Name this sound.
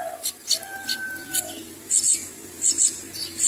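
nestling bird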